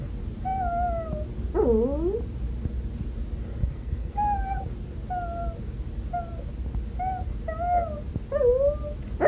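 Miniature Pinscher whining: a louder swooping whine about one and a half seconds in, then a string of short, high whines about once a second.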